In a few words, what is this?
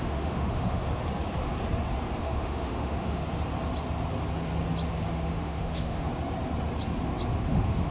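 insect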